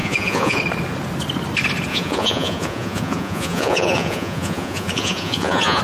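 Tennis rally on a hard court: sharp racket strikes on the ball, roughly every one and a half seconds, mixed with short squeaks of tennis shoes on the court surface.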